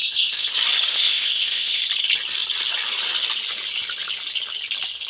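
Peeled boiled eggs frying in hot mustard oil: a steady sizzling hiss with small crackles that slowly fades.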